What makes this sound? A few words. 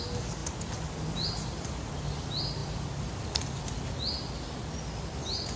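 bird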